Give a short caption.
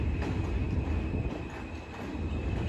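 R160-series subway train rolling along elevated steel track, its wheels rumbling and clacking over rail joints.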